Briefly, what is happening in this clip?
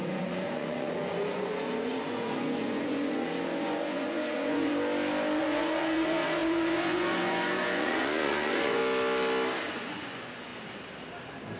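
Acura NSX NA2's stock V6, with an aftermarket intake and stock exhaust, making a full-throttle pull on a hub dyno.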